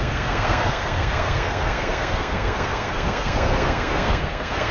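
Wind buffeting the bow-mounted camera's microphone over the steady rush and splash of water along a Sunfish sailboat's hull as it sails through chop.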